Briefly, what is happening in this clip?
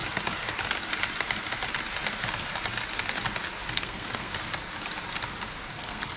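HO-scale model train running on KATO Unitrack, its wheels making a dense, steady run of fine clicks and rattle.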